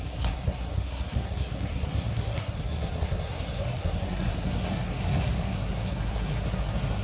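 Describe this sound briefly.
Air-cooled VW flat-four engine on a test stand, running through a stainless Vintage Speed Superflow exhaust (155-233-052SF) with twin tailpipes.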